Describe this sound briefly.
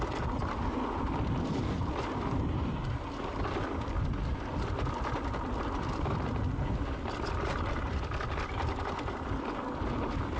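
Mountain bike rolling fast down a dirt flow trail, with steady wind rumble on the microphone and tyre noise. Frequent clicks and rattles come from the bike going over bumps.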